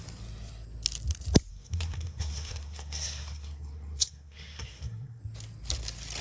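Dry sticks and twigs being handled and laid for a fire: crackly rustling with several sharp snaps, the loudest about one and a half seconds in, over a steady low rumble.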